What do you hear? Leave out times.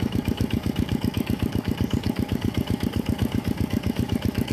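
Diesel engine driving an irrigation water pump, running steadily with a fast, even beat.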